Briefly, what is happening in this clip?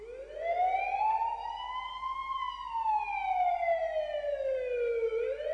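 Emergency siren wailing.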